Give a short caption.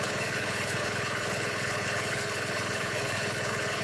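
Boeing 767-300 freighter's twin turbofan jet engines running steadily at low power: a constant drone with steady whining tones.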